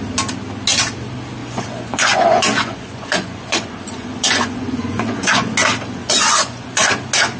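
Metal spatula scraping and knocking against a steel wok as chicken and tomatoes are stirred. The sharp knocks come irregularly, about twice a second, over a steady low hum.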